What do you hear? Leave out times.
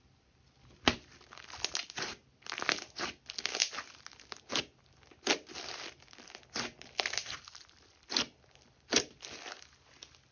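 Hands squeezing, folding and stretching a large mass of fluffy slime mixed with small foam beads. It makes sticky squishing with irregular pops and clicks as air pockets burst and the slime pulls apart.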